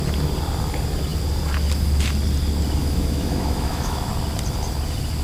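Outdoor ambience of insects trilling in a steady high tone over a constant low rumble, with a couple of faint clicks about one and a half seconds in.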